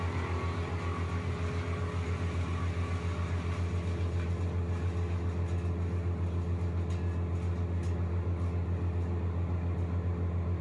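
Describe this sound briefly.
Wood chipper running steadily at working speed.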